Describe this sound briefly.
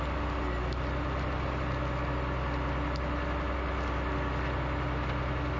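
Diesel engine of a converted Rottne H20 forestry machine running steadily at close range.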